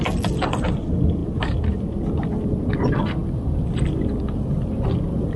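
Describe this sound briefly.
Steady low rumble of open water around a small fishing boat, with scattered light clicks and rattles of fishing tackle as a float is clipped onto a line.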